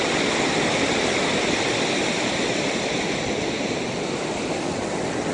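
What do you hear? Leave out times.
Ocean surf.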